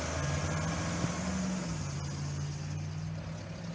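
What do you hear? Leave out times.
Mack CXU613 road tractor's diesel engine running as the truck moves on the lot.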